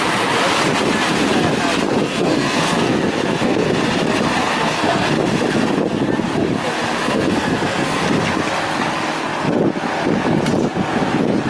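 Wind buffeting the microphone over small waves washing onto a sandy shore, rising and falling unevenly with a brief lull about nine and a half seconds in.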